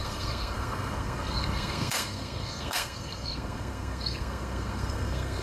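Two sharp hand claps a little under a second apart: the ritual clapping (kashiwade) of prayer at a Shinto shrine.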